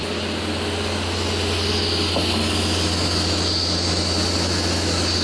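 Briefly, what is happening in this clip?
Sliding-table circular saw running with a steady hum and whine, its blade spinning freely.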